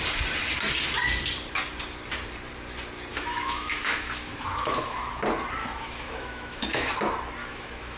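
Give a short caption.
Metal spoon scraping and clinking against a metal wok as a heap of chopped cassava leaves is tossed and stirred.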